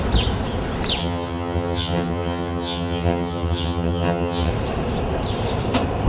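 A bird chirping over and over, faint, short high notes that fall in pitch, about two a second, over a low steady background rumble.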